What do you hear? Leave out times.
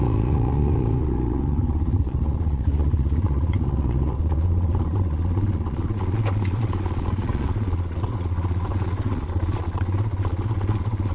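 Dual-sport motorcycle engine running steadily.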